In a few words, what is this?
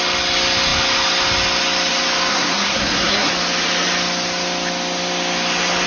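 pressure washer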